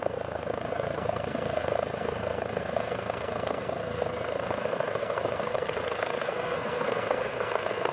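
Medical helicopter approaching to land, its rotor and turbine noise loud and steady.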